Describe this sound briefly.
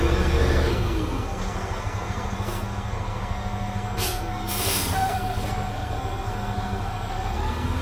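International HX620 dump truck's diesel engine held at raised revs on cruise to drive the PTO hydraulic pump while the dump body is being lifted.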